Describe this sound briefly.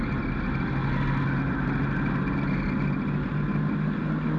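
Mini stock race car's four-cylinder engine, heard loud from inside the cockpit at race pace.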